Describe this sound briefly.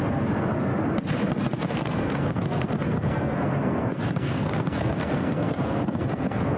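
Aerial fireworks display.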